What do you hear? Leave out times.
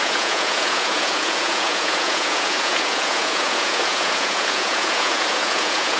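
Forest waterfall: a steady, even rush of falling water with no separate splashes or changes.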